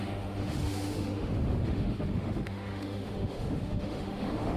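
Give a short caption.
Detachable chairlift terminal machinery running with a steady hum, while gusts of wind buffet the microphone.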